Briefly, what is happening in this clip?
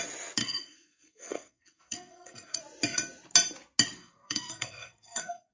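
Fork and spoon clinking and scraping against a plate of noodles, in many short, irregular strokes.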